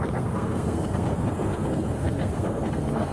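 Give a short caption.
Heavy wind buffeting the phone's microphone aboard a moving motorboat, a steady loud rumble, with water splashing along the hull.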